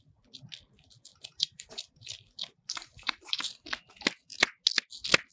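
A run of short, irregular crunching and rustling noises that grow denser and louder, with a few sharp clicks in the last second or so.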